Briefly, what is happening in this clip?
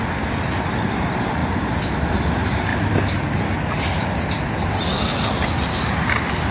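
Steady low rumble of distant road traffic outdoors, even throughout.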